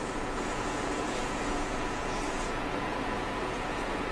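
Steady mechanical drone with a faint hum, even and unbroken throughout.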